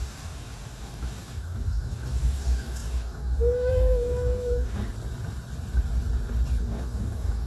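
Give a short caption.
Food cooking on a stove: a steady low rumble with a faint hiss of steam.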